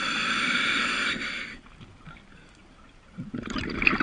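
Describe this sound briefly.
Scuba diver breathing through a regulator.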